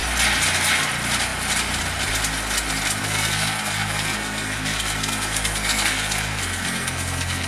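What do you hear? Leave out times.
Tractor engine running steadily while driving a Verti-Drain deep-tine aerator that punches holes in the stadium turf.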